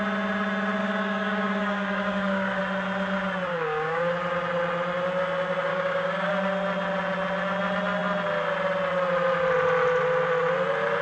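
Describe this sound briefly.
Homebuilt FPV quadcopter's four brushless motors (T-Motor Velox 2306, 2400 kV, on a 4S battery) whining steadily in flight.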